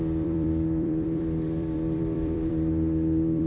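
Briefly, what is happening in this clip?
Outboard motor of a small open fishing boat running steadily at cruising speed, an even hum with no change in pitch.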